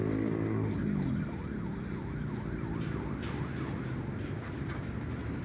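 An emergency-vehicle siren wailing, its pitch rising and falling quickly and repeatedly, over steady road-traffic noise.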